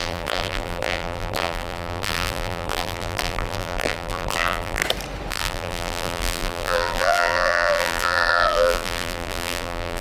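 A rooster crows once, a drawn-out call of about two seconds starting some seven seconds in. Irregular sharp knocks and clicks sound throughout.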